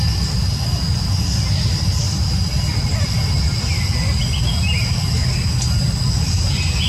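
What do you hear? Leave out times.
Forest ambience: a steady, high insect drone over a low, constant rumble.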